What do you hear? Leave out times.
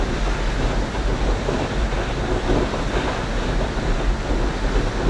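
Rushing water running steadily, an even noise without breaks or pauses, with a low rumble beneath it.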